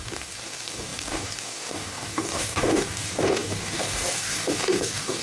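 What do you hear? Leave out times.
A spatula stirring and scraping through onion-tomato masala in a pot over a steady frying sizzle.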